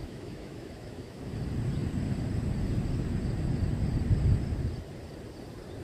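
Insects buzzing steadily in a high, even drone. A low rumble swells about two seconds in and drops away near five seconds.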